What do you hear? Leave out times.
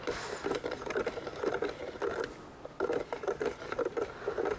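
Wooden spoon stirring milk briskly in a metal bowl, scraping and knocking against the metal in quick repeated strokes, with a few brief pauses.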